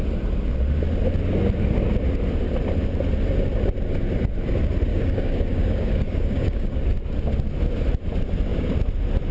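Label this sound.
car engine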